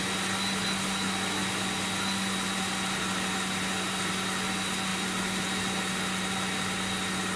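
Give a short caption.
Single-serve personal blender motor running continuously as it blends chunks of beetroot, strawberry, watermelon and banana with a little water.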